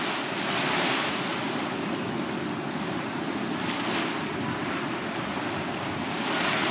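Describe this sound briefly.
Small waves breaking gently and washing up a sandy beach.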